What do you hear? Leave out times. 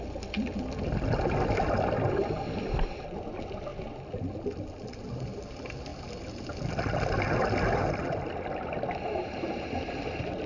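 Scuba diver's regulator breathing heard underwater.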